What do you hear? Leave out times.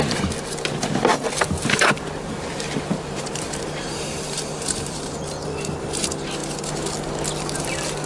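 Small handling noises in a car cabin.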